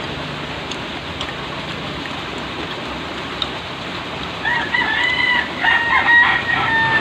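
A rooster crows once, starting about four seconds in: a call of about three seconds that ends in a long held note dipping slightly at the end. It is heard over a steady background hiss.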